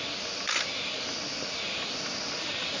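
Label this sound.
ambience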